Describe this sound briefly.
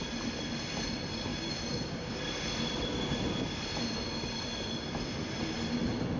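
Virgin Trains Class 390 Pendolino electric train moving slowly through the station, its wheels running with a steady high-pitched squeal that swells and fades over a continuous rumble.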